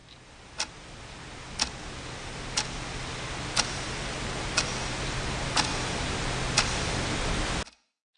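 A clock ticking once a second over a hiss and low hum that swell steadily louder, then everything cuts off suddenly just before the picture changes.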